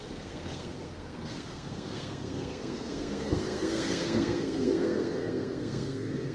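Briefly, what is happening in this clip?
Motorcycle engine running while riding along, with wind buffeting the microphone.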